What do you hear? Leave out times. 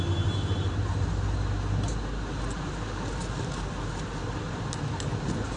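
A steady low hum, with a few light clicks and taps from small repair tools such as tweezers handled on a workbench.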